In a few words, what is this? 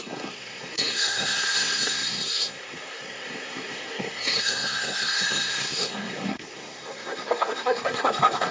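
table saw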